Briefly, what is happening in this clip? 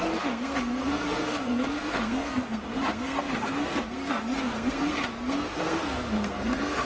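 Electric blender motor running while it blends a fruit shake.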